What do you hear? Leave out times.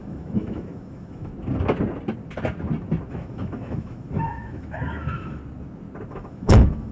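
A car ramming police cruisers: running engines and repeated metal thuds.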